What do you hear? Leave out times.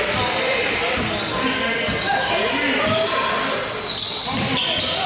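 Basketball being dribbled and bouncing on a hardwood gym floor, with players and spectators shouting and talking over one another, echoing in a large hall.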